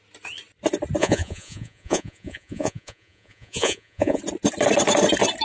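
Raw mangoes being handled over a steel plate and pot: a run of short knocks and clinks, then a louder splashing burst about five seconds in as a mango is washed in a small steel pot of water.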